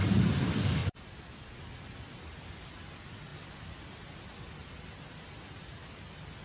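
Heavy rain, a dense steady hiss; about a second in it cuts abruptly to a quieter, even hiss of rain.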